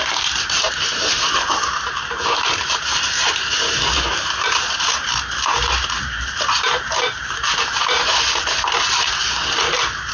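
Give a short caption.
Twine rustling and scraping as it is wound by hand around a plastic flower pot, with quiet, scattered light clicks and scrapes as the pot is turned and handled.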